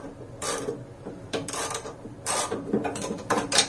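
Socket ratchet wrench clicking in short strokes as nuts are snugged down, the strokes coming faster near the end, with a loud metal clank just before it ends.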